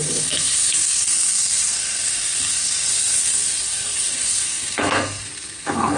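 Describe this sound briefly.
Butter and oil sizzling steadily in a hot nonstick frying pan as the butter cubes melt and bubble.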